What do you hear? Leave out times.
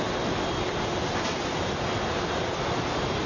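Steady machinery noise from a running robotic depalletizing line, with conveyors and robot working: a loud, even din with faint steady tones in it.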